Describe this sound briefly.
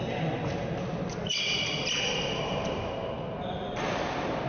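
Badminton play echoing in a large sports hall.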